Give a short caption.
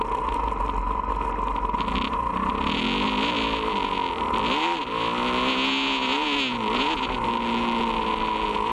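Motocross dirt bike engine heard onboard during a practice lap, revving up and easing off again and again as the rider works through the track.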